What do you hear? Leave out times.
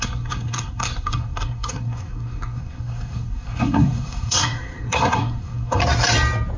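Irregular small metal clicks and clinks as the cap and bolt holding a cutoff saw's diamond blade are tightened by hand, with a few sharper knocks, over a steady low hum.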